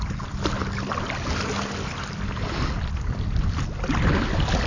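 Water splashing and lapping against an inflatable stand-up paddle board as it is paddled along, with the paddle dipping into the water. There is a louder swash about four seconds in.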